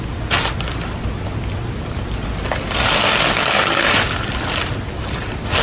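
Crumpled packing paper crinkling as a cat paws at it: a short rustle about half a second in, a longer, louder crinkling from about three to four seconds, and another short rustle near the end.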